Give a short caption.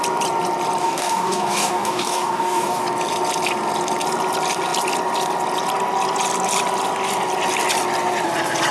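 Wading through shallow swamp water and pulling reeds: splashing, sloshing and the crackle and rustle of reed stems.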